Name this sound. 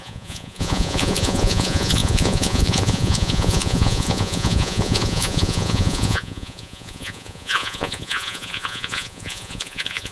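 campfire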